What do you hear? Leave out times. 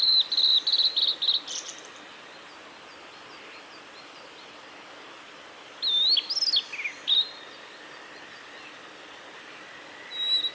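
Male blue-and-white flycatcher singing.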